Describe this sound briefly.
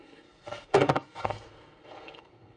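Handling noise as a smartphone is set down on a wooden tabletop.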